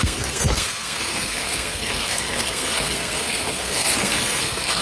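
Maize leaves and stalks rustling and brushing against clothing as someone pushes through a cornfield. Two dull thumps come about half a second apart in the first second.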